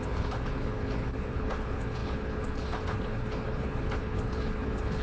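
Honda CRF300 Rally's single-cylinder engine running steadily as the motorcycle cruises on a gravel road at about 90 km/h, with a constant low rumble and scattered sharp ticks.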